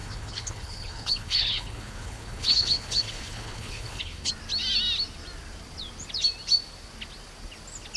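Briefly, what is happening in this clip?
Small songbirds calling and singing: many short high chirps.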